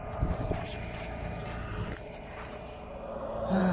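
Flatbed tow truck's engine running at the roadside, a steady low rumble with a steady whine that grows louder near the end, and a brief falling tone just before the end.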